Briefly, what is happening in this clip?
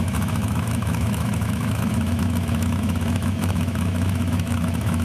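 Dragster engine run hard and held at steady high revs through a long burnout.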